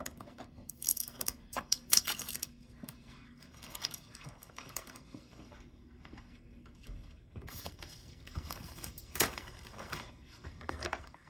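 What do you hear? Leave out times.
Packing material being handled and torn: scattered rustling, crinkling and light clicks.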